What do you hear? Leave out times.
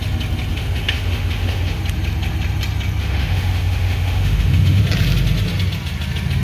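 Chevrolet Impala SS's LS4 V8 running with a low exhaust rumble as the car is driven slowly, the engine note swelling and easing a little with the throttle.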